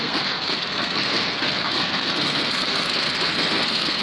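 Crowd in an indoor tennis arena: a steady, dense din of clapping and voices.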